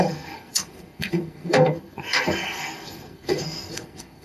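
Scattered light clicks and taps, irregularly spaced, of metal AN fuel-line fittings being handled and threaded together by hand.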